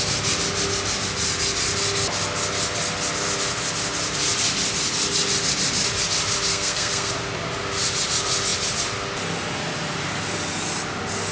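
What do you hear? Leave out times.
Sandpaper rubbed by hand over dried body filler on a plastic motorcycle fairing panel, in quick back-and-forth strokes.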